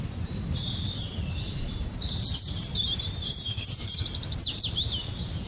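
Forest ambience of songbirds singing over a steady low background rumble. A flurry of high chirps and rapid trills comes from about two seconds in, ending with a few quick falling notes about a second before the end.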